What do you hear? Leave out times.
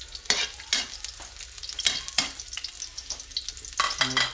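Chopped aromatics frying in oil in a metal wok, a steady sizzle.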